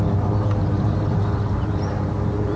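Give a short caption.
Steady low machine hum.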